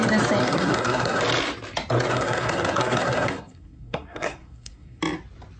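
Baby Lock cover stitch machine running steadily as it sews a reverse cover stitch seam on stretch fabric, stopping about three and a half seconds in. A few soft clicks follow as the fabric is handled.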